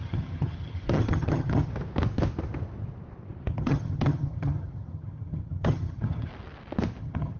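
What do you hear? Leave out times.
Aerial fireworks shells bursting in an irregular string of sharp booms, some single and some in quick clusters, with low rumbling between them.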